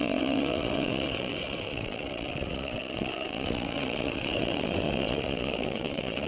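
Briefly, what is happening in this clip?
Husqvarna dirt bike engine running under changing throttle, revving up and down while riding over rough ground.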